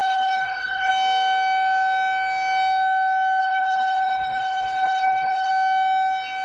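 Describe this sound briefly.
Federal Signal 2001-130 rotating outdoor warning siren sounding a steady single-pitch alert tone. Its loudness swells and dips as the horn turns toward and away.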